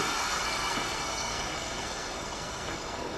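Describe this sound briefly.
Iyotetsu 2000-series streetcar moving off from the tram stop.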